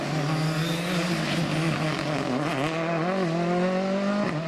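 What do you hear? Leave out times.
Ford Fiesta R5 rally car's turbocharged 1.6-litre four-cylinder engine at full throttle, its pitch climbing and dropping back with each quick upshift.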